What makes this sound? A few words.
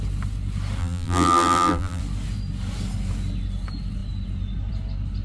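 machine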